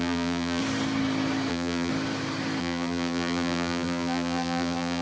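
Bus engine idling with a steady hum.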